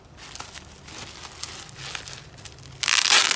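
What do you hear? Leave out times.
Plastic bubble wrap crinkling and rustling as it is handled and pulled aside.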